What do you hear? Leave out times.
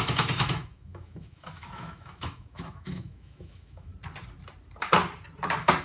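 Hermes Baby portable typewriter being typed on: long runs of rapid, evenly spaced key strikes, with a few louder single clacks between the first runs.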